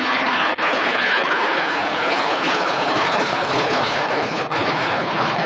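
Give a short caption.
Jet airliner passing close by, its engines loud.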